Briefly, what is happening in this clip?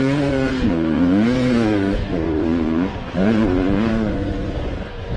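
Dirt bike engine being ridden hard, its pitch climbing and falling again and again as the throttle is worked, with short drops in revs a few times when the rider backs off or shifts.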